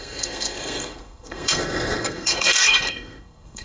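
Metal clinks and a short clatter as the steel mower blade is handled and set down on the concrete: a sharp click about one and a half seconds in, then the loudest ringing clatter around the three-second mark.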